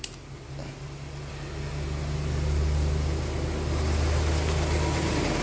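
Low engine rumble of a motor vehicle, building up over the first two seconds and then holding steady. A single small click comes just after the start.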